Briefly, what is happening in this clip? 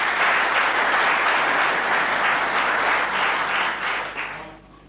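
Audience applauding in the arena.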